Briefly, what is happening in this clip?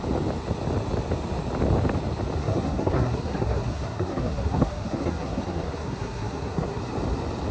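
New Holland CR Revelation Twin Rotor combine's diesel engine running steadily.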